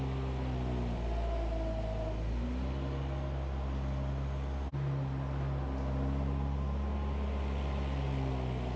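Skid-steer loader engine running close by as it scrapes manure along a concrete alley, its pitch dipping and picking up again as the load changes. The sound breaks off for an instant about four and a half seconds in.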